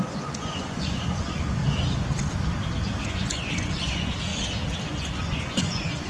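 Small birds chirping on and off in the background over a steady low rumble, with a couple of sharp clicks.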